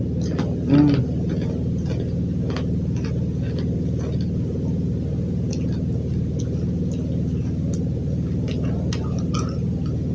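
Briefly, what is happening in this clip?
Crunchy chocolate-drizzled pretzel crisp being chewed with the mouth closed: a string of small, irregular crunching clicks over a steady low hum.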